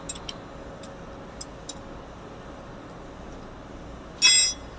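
A few light metallic clicks as nuts are spun off a Bridgeport milling machine head with a wrench, then a single louder metal clank that rings briefly about four and a half seconds in.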